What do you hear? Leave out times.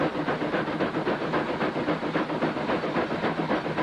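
Steam traction engine under way on the road: steady, even chuffing with a hiss of steam.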